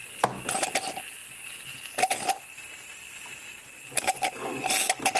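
Small live-steam model engine being opened up to steam: a steady steam hiss with three spells of rapid metallic clinking and spluttering as the engine turns over in fits. It has water in the cylinder, a bit of hydro lock.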